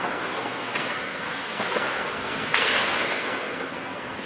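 Ice hockey play in an indoor rink: skate blades scraping the ice, with a sharp crack about three seconds in, from a stick, puck or boards, ringing out in the hall.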